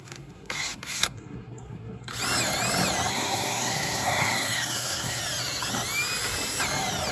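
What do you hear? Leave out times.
Cordless drill with a 13/32-inch bit boring a series of holes through the wooden roof sheathing to form a slot. It runs in repeated bursts, its pitch rising and falling as it speeds up and slows, with short pauses between bursts.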